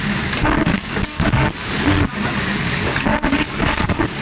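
Automated ultrasonic-welding production line running: busy mechanical noise with an irregular run of louder bursts and low thumps.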